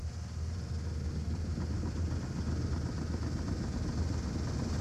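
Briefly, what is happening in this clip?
Komatsu D39PX-24 crawler dozer's diesel engine running steadily under load as it pushes dirt.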